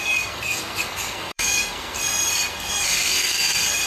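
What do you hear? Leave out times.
Handheld electric rotary carving tool running with a steady high-pitched whine. Several times it gives louder rasping stretches as its bit cuts into the wood.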